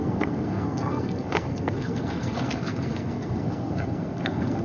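Shallow seawater at a pebbly shore lapping and splashing steadily, with a few sharp clicks scattered through, the loudest about one and a half seconds in.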